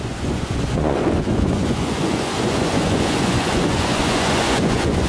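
Ocean surf breaking and washing up the beach, its hiss of foam swelling from about half a second in, with wind rumbling on the microphone.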